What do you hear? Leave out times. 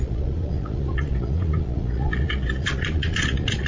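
A cat crunching dry kibble from a tray.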